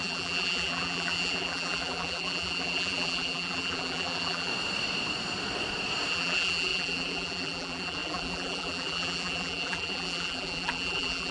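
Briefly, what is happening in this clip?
Jet turbine running steadily with a high-pitched whine over a constant roar.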